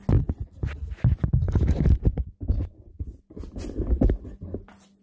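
Handling noise from a phone camera being fitted onto a tripod: a run of irregular knocks, rubs and clicks right on the microphone, lasting about four seconds.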